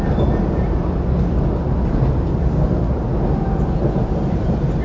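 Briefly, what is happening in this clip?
Cabin running noise of a Taiwan Railways EMU700-series electric multiple unit travelling at speed: a steady low rumble of wheels on rail.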